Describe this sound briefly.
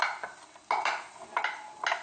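Wooden spoon tapped again and again against a large metal pot to knock chopped onion into it, each tap with a short metallic ring.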